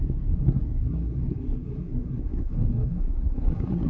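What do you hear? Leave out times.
Dense, steady low rumbling noise.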